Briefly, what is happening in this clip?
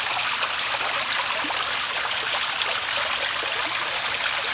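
Small garden waterfall: water spilling steadily over a stone ledge into a shallow pond, an even splashing trickle.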